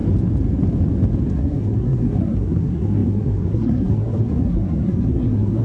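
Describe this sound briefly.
Airbus A320 jet engines at takeoff thrust, heard inside the cabin during the takeoff roll, with the wheels rolling on the runway.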